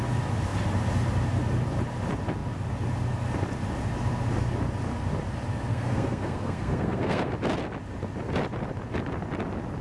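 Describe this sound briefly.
Car ferry under way at cruising speed: its diesel engines make a steady low drone with a faint hum above it, under the rush of the churning wake.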